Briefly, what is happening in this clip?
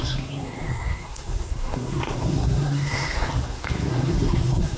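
Yamaha TT-R50 dirt bike's small four-stroke single-cylinder engine running at low, steady speed, growing louder as the bike approaches.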